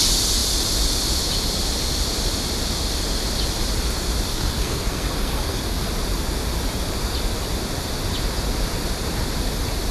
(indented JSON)
{
  "title": "壯圍鄉東港村, Yilan County - In windbreaks",
  "date": "2014-07-26 13:41:00",
  "description": "In windbreaks, Near the sea, Cicadas sound, Birdsong sound, Small village\nSony PCM D50+ Soundman OKM II",
  "latitude": "24.72",
  "longitude": "121.83",
  "altitude": "11",
  "timezone": "Asia/Taipei"
}